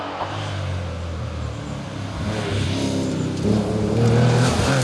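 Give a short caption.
An air-cooled Porsche 911 flat-six rally car at full throttle, its engine note climbing through the revs again and again with a quick drop at each gear change, loudest as it comes close.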